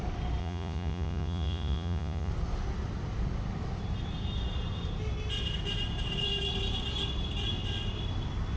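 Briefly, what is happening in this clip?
Street traffic: a steady low rumble of passing vehicles.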